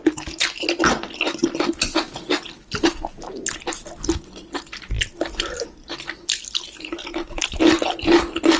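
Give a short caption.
Close-miked eating of spicy beef soup with noodles.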